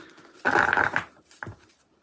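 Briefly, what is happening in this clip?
Paper cards and a clear plastic sleeve being handled on a table: a string of short rustles and taps as the cards are gathered and stacked.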